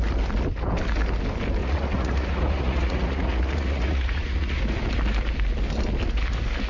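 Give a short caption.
Heavy wind buffeting on an action-camera microphone, with a mountain bike's knobby tyres crunching and rattling over a loose, rocky trail throughout.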